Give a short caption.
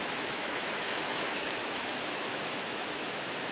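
Mountain stream flowing over rocks: a steady rush of running water.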